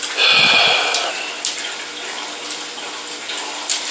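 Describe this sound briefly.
A dog snuffling at kibble on a wooden floor: a few scattered faint clicks and crunches.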